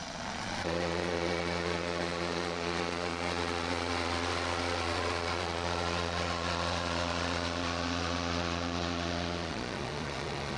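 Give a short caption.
TYM T474 compact tractor's diesel engine running steadily while it pulls a land plane over bare dirt.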